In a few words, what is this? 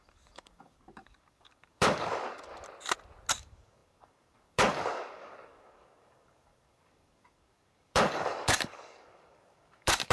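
gunshot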